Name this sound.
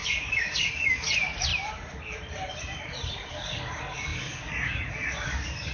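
bird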